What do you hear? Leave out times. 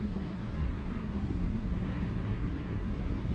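Wind buffeting the microphone over ocean surf.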